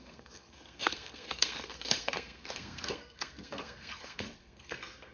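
Stacked clear plastic compartment trays being slid out of a cardboard sleeve and handled: an irregular run of plastic clicks, knocks and packaging rustle, starting about a second in.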